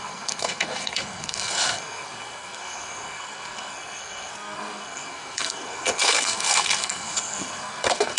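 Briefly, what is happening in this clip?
Scattered clicks and knocks of hands handling fishing tackle and bait on the angler's platform.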